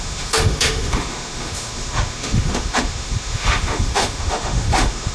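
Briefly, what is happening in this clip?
Scattered small clicks and taps of hand work at a truck grille while a butterfly drywall anchor is fitted.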